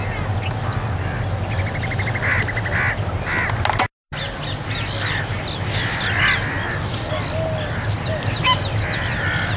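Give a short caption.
Several birds calling: many short chirps and a few quick trills mixed with crow-like caws, over a steady low background rumble.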